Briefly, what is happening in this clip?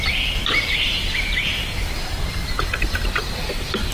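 Steady background hiss and low hum with scattered faint high-pitched chirps, and a few sharp clicks.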